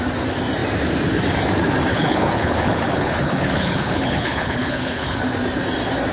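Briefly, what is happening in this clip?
Freight-train horn from a pair of GE CW44AC diesel locomotives, sounded in two long blasts.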